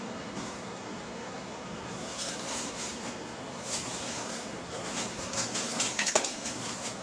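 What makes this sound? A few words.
plastic wrap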